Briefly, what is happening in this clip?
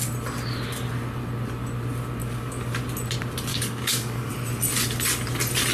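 Rustling and small clicks of paper and a small gift being handled and unwrapped.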